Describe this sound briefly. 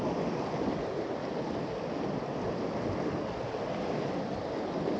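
Steady loud rush of whitewater from a swollen mountain stream flowing over rocks, heard from right in the current.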